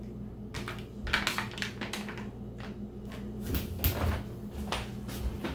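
Irregular crackles and light clicks from an MRE honey bun and its torn wrapper being handled, as pieces are broken off the pastry by hand. A faint steady low hum runs underneath.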